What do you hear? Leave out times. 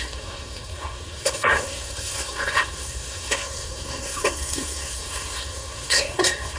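Scattered clinks and knocks of dishes and utensils: about a dozen short, sharp strikes at irregular intervals.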